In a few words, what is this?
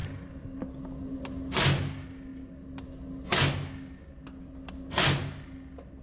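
gunshot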